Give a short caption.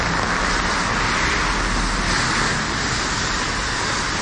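City street traffic on a wet road: a steady hiss of tyres and passing cars with a low rumble, and wind on the microphone.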